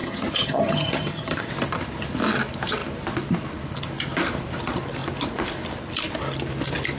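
Close-miked eating sounds: irregular mouth smacks and chewing clicks, with light clicking of a plastic spoon and plastic food containers.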